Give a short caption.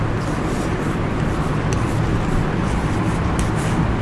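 Steady background noise of a room recording: a low hum under a hiss, with a few faint scratchy ticks.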